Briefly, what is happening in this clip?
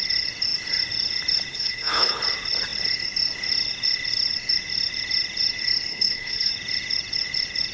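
Night insect chorus: several crickets trill steadily at different pitches.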